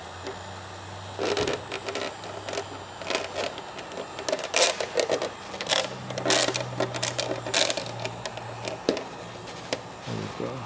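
Irregular clicks, knocks and rattles of paintless dent repair tools and their stand being handled and positioned, over a low steady hum that shifts pitch about halfway through.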